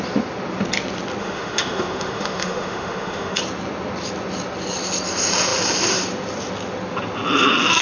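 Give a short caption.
Close-up chewing of a crisp apple.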